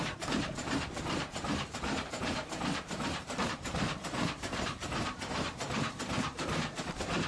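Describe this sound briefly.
Very large single-cylinder stationary oil engine, about 20,000 cubic inches, running slowly at about 160 RPM with open crank and valve gear.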